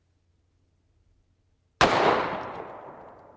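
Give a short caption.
A single .38 Special round fired from a Rock Island Armory M200 revolver with a 4-inch barrel.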